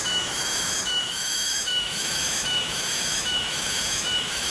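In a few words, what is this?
river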